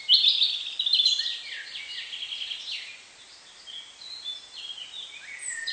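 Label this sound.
songbird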